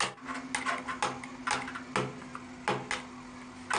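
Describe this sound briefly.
Hammer tapping the handle of a screwdriver, chiselling the collar off a PVC SWR pipe socket.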